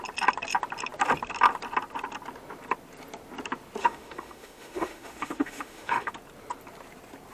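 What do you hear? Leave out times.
Pipe wrench clinking and knocking against the metal fittings on top of a water heater as it is worked loose.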